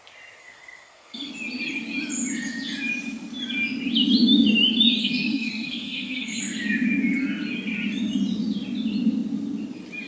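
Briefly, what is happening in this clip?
Woodland birdsong.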